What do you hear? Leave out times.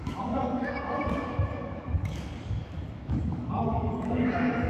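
Badminton rally: several sharp racket strikes on the shuttlecock and shoes squeaking on the court floor, with people's voices in the hall.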